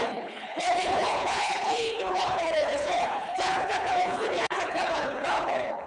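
A woman's voice shouting in a high, strained, drawn-out cry into a microphone, loud and almost unbroken, with a crowd of voices behind it.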